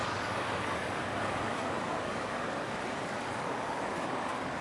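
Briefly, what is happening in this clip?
Street traffic, with cars passing one after another in swells of tyre and engine noise.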